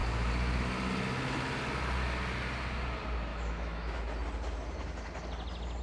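Heavy truck engine running with a low, steady drone over road noise, dubbed onto a toy container truck. It gradually fades away over the last few seconds.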